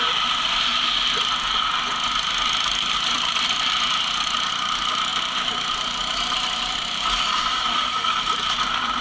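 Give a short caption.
Dirt bike engine running steadily at low speed, towing a plastic ride-on toy Jeep, with a steady rolling rumble from the toy's plastic wheels on asphalt.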